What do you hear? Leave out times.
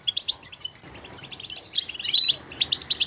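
European goldfinch singing: a long, fast run of high twittering chirps, trills and buzzy notes.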